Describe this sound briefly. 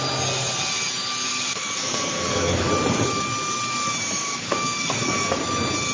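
Electric die grinder with a pointed carving bit running at a steady high-pitched whine while it carves into wood, with the rougher noise of the bit cutting underneath.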